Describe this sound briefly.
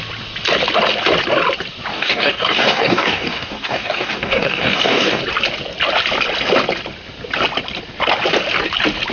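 Water splashing and sloshing in a plastic kiddie pool as a border collie paws and plays in it.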